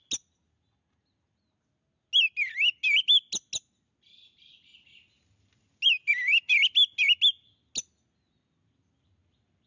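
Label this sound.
thrush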